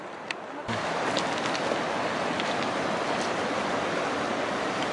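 A fast mountain river rushing in a steady, even wash. The sound changes suddenly about a second in, from a quieter outdoor noise to the louder rush of the water.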